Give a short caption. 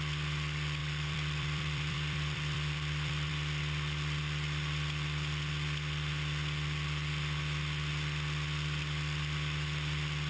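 Cessna 172's piston engine and propeller running at a steady, unchanging power, a constant drone mixed with a rush of airflow.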